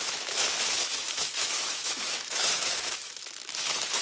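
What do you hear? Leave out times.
Clear plastic packaging crinkling and rustling as hands unwrap small items.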